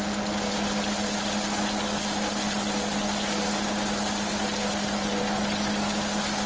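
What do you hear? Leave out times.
A truck's diesel engine runs steadily while a conveyor-belt trailer unloads gravel out the rear.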